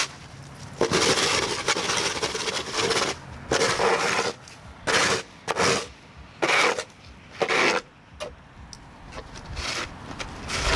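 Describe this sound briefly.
Snow shovel scraping snow and slush across a concrete sidewalk.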